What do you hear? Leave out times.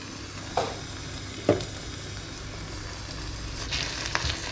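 Chopped tomato and eggplant sizzling in a frying pan as it is stirred with a spatula. Sharp knocks against the pan come now and then.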